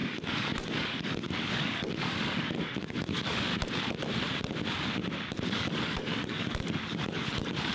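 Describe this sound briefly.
Many 5.56 mm service rifles firing at once on a rifle range: a dense, continuous run of overlapping shots, with no break between reports.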